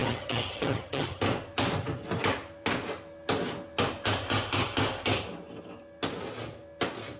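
A chipping hammer tapping on a steel weld coupon, knocking slag off a freshly laid stick-weld bead. Quick sharp metal-on-metal taps at about three to four a second for six seconds, then a few slower, spaced blows.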